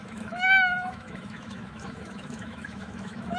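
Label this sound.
parrot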